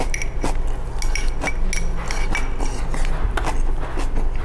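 Chopsticks tapping and scraping against a white ceramic rice bowl while eating from it: quick, irregular clicks, some with a brief light ring of the bowl.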